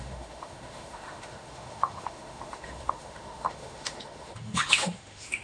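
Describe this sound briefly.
Water splashing and dripping as beef shanks are rinsed by hand in a bowl of water in a stainless steel sink.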